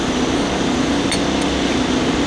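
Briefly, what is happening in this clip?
Light glassy clinks from a small Turkish tea glass and its saucer being handled.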